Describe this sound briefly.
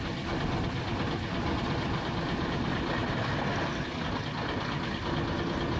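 Diesel engine of a Jelcz 422 fire truck running at low revs as the truck pulls out and rolls slowly closer, growing gradually louder.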